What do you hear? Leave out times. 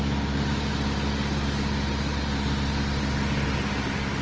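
Light aircraft's piston engine and propeller running steadily, heard from inside the cabin.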